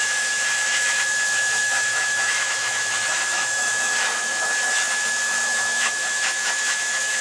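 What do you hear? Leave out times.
Dog-grooming dryer blowing steadily on a standard poodle's coat: a constant rush of air with a steady high whine from the motor.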